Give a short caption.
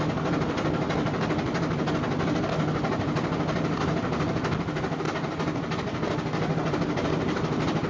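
Keck-Gonnerman steam traction engine running belted to a Baker fan, working under the fan's load: a fast, dense rattle of exhaust beats and belt and fan noise.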